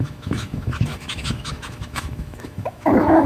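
Maltese puppies panting close by in quick, short breaths, with a louder breathy rush of sound about two and a half seconds in.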